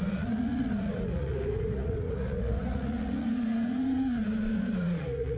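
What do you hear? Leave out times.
FPV quadcopter's brushless motors and propellers buzzing.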